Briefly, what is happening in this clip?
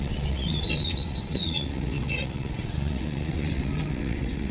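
Indistinct voices over passing road traffic.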